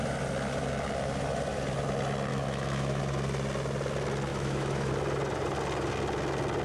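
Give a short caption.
Eurocopter Écureuil single-rotor turbine helicopter running at high power as it lifts off and climbs away: a steady turbine whine and rotor drone.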